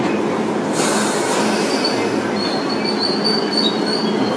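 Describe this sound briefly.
London Underground 1973 Stock tube train running into the platform and slowing to a stop, its wheels rumbling steadily.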